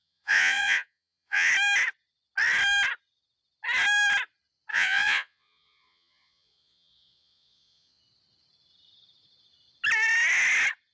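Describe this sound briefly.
Female junglefowl cackling, the call used as a lure to bring in males: each bout opens with a longer note.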